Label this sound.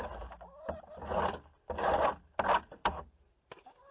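chicken feeder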